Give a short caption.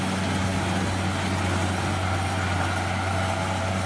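Kubota 688 rice combine harvester, with its 68-horsepower diesel engine, running steadily under load as it cuts and threshes rice. It gives a continuous low, even engine hum.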